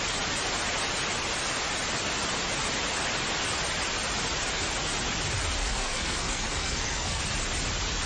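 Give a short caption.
Steady white noise: an even, continuous hiss, played as a sleep aid for a baby.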